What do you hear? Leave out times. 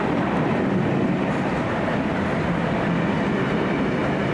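Wagons of a ballast train rolling past close by.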